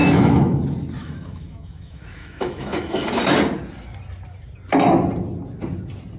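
Metal knocks on the steel frame and bearing shaft of a straw reaper under repair. A sharp knock rings and dies away over about a second. A few lighter knocks follow around two and a half to three and a half seconds in, and another ringing knock comes about four and a half seconds in.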